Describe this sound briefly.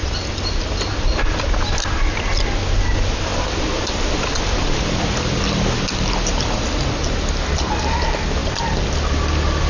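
People eating: chewing, with scattered sharp clicks and a few low thumps.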